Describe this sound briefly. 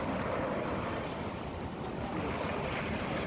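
Small sea waves washing up onto a sandy beach.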